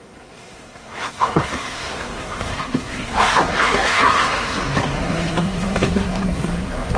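Safari jeep engine running and revving up, growing louder over the second half, with a single sharp knock about one and a half seconds in.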